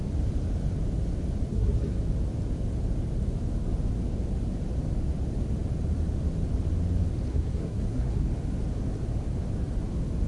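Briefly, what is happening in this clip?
Steady low rumble of wind buffeting the microphone, with no distinct events.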